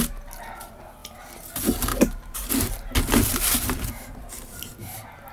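Close-miked chewing and wet mouth sounds of someone eating roti with curry, in irregular bursts.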